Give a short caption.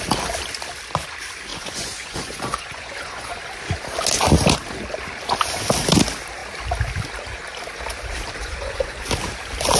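A potato rake dragged and dug through a waterlogged peat-and-grass beaver dam: irregular scraping, tearing and wet squelching, with a trickle of water.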